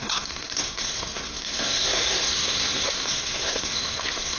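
Food sizzling on a wire grill over glowing coals in a small box stove: a steady hiss that swells a couple of seconds in, with two sharp clicks near the start.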